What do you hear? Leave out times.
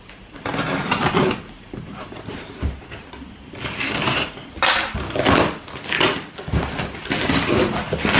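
Packaging being handled: irregular rustling and crinkling, with several sharp clicks and knocks.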